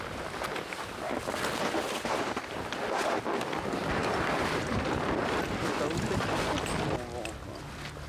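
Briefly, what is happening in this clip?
Indistinct, muffled voices over rustling and crunching noise.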